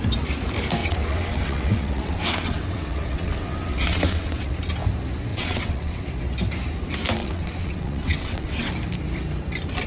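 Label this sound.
metal clinking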